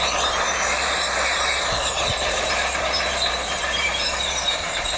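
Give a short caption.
Caterpillar D8 crawler tractor working under load as it pulls a deep-ripping plough: the diesel engine runs steadily while the steel tracks clank and squeal.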